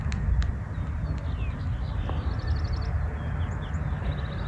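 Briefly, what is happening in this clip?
Songbirds chirping, with short calls and a couple of rapid trills, over a low, gusty rumble of wind on the microphone.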